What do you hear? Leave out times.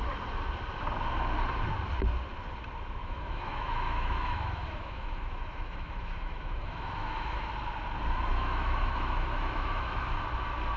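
Motorcycle engine running at low street speed, its pitch rising and falling with the throttle over a steady low rumble.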